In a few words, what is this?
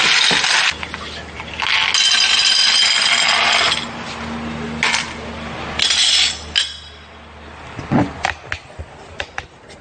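corn kernels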